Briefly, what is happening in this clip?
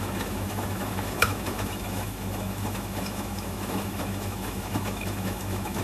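AEG Lavamat 76850 front-loading washing machine working through a rinse, with a steady low motor hum under water noise as the drum turns.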